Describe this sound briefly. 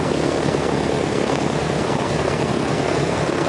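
Grumman TBM-3E Avenger's Wright R-2600 twin-row radial engine running steadily at low power on the ground, with the propeller turning.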